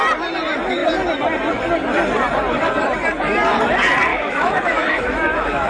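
A packed crowd talking and calling out at once, many voices overlapping into a continuous loud babble.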